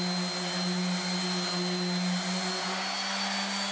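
DeWalt DWE6423 random orbit sander running steadily with a 120-grit disc against plywood, a steady hum under a high whine. About three seconds in, its pitch rises slightly as the pad comes off the wood.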